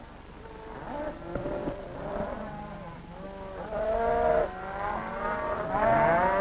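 Livestock herd calling: several overlapping bleats and moos, loudest about three and a half seconds in and again near the end.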